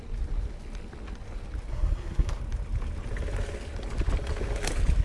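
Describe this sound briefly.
Specialized Rockhopper Comp 29 hardtail mountain bike ridden fast on dirt singletrack: wind rushing over the microphone and tyres rumbling on the dirt, with scattered sharp knocks and rattles of the bike over bumps.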